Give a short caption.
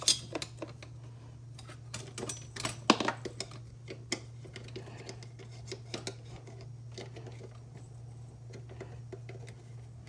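Microwave oven running: a steady low hum with many irregular sharp clicks and clatters.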